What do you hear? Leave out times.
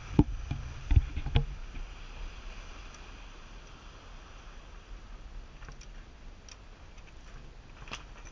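Water rushing along the hull of a sailing yacht under sail, with wind buffeting the microphone.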